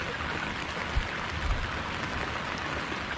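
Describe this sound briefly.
Steady rain falling on open water and the raft, an even hiss throughout.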